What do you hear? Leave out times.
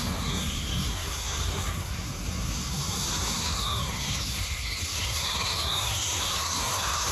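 Corded electric drill spinning a wire brush against an engine block, scrubbing off caked grime: a steady motor whine over a continuous rough scrubbing noise.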